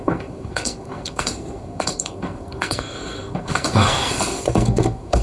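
Typing on a computer keyboard: scattered key presses, then a short rush of noise and a run of louder key clicks near the end.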